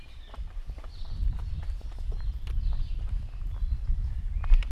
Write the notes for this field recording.
A man using a chainsaw in his garden. Cars passing in the street, Recorded with a Zoom H1n.